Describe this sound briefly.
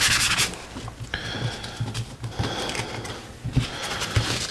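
A plastic color filter rubbed face down on an alcohol-soaked paper towel over a workbench to scrub off old foam residue.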